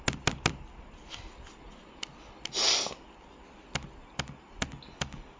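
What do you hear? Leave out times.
More than a dozen sharp, irregular taps and clicks.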